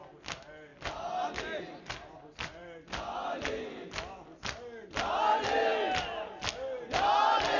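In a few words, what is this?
chest beating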